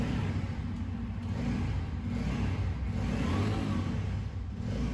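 Bajaj Pulsar N250's single-cylinder engine running, its note swelling and easing a few times.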